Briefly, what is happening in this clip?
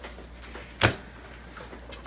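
Crumpled kraft packing paper rustling and crinkling as a hand digs through it inside a cardboard box, faintly.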